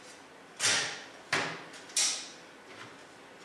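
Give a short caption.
Plastic covers, doors and latches of a Kyocera KM-C2525E colour copier and its document finisher being opened and handled to clear a paper jam: a long, irregular series of sharp clicks, clacks and knocks.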